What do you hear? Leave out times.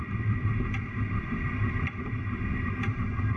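Narrow-gauge train running along the track, a steady rumble with occasional sharp clicks.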